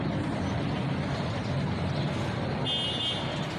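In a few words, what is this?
jet engine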